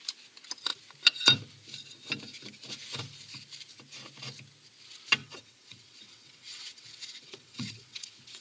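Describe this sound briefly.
3/8-inch ratchet clicking in irregular runs as bolts on an engine's cylinder head mounting bracket are undone, with clinks of metal on metal.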